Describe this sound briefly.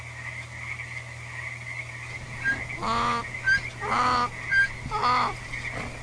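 A frog chorus: a steady, fast-pulsing high trill throughout.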